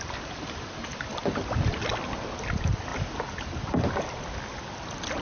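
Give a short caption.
Canoe paddling: the paddle dipping and splashing in the water.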